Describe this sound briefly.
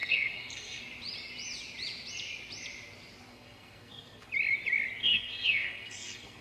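House sparrows chirping.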